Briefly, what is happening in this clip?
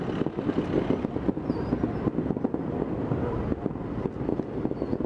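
Distant aerial fireworks display going off without pause: a dense, continuous run of bangs and crackles.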